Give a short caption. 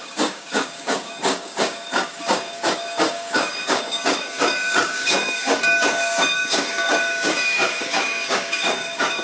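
Narrow gauge steam locomotive working toward and past the listener, its exhaust chuffing in a slow, even beat with steam hiss, growing steadily louder as it draws near.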